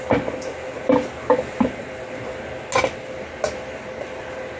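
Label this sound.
engine case cover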